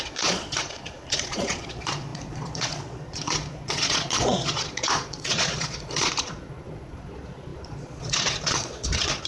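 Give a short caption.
Plastic toys and a crinkly plastic bag being handled on a bedspread: irregular rustling, crinkling and sharp clicks in scattered spells.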